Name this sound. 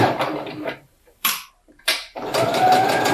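sewing machine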